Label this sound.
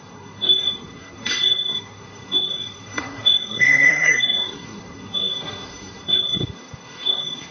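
alarm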